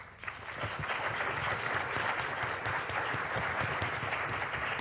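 Audience applauding, a dense patter of many hands clapping that starts right away and swells over the first second, then holds steady.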